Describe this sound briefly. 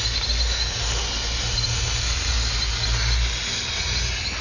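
Plasma cutting arc.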